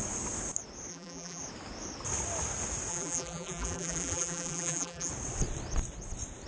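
River water rushing through a rock canyon: a low steady wash under a high-pitched hiss that briefly dips and returns, with a couple of sharp knocks near the end.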